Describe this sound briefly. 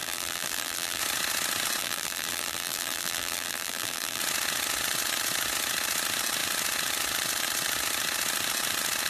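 Canon EOS-1D X Mark II DSLR firing a continuous high-speed burst: mirror and focal-plane shutter cycling in a rapid, even rattle of clicks that never lets up.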